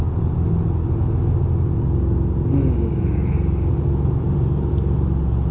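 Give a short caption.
2006 Ducati Monster 620's air-cooled L-twin engine running steadily inside a road tunnel, with the rumble of surrounding traffic.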